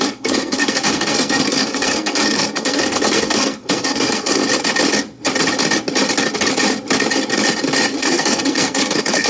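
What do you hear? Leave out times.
A few light clicks as the door of a toy Tide washing machine is shut.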